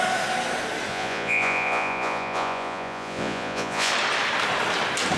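Ice hockey rink ambience with crowd noise and a brief high tone about one and a half seconds in. About four seconds in, sticks and skates clatter on the ice as the puck is dropped for a faceoff.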